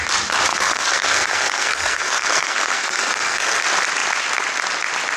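Audience applauding: a dense burst of clapping that settles into an even beat of claps, about four a second, and thins near the end.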